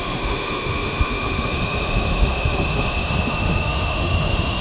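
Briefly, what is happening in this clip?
Twin 70 mm electric ducted fans of an LX YF-23 Black Widow II RC jet being throttled up on the ground.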